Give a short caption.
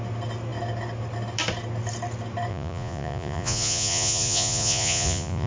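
Kitchen sink tap running.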